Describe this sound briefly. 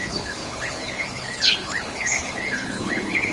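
Small birds chirping outdoors against faint background noise.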